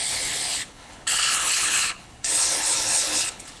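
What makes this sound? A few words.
aerosol spray can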